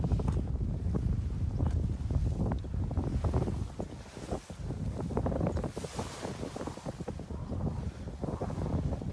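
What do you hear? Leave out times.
Strong wind buffeting the microphone on the deck of a sailboat under way, a heavy fluctuating rumble.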